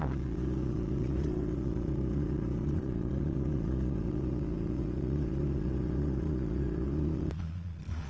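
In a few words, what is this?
motorcycle engine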